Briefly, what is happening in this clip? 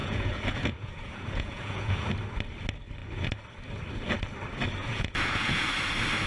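Rough rumbling wind-and-water noise on a kayak-mounted microphone, changing abruptly several times.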